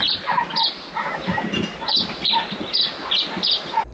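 Birds chirping: about seven short, high calls at irregular spacing over a soft background hiss.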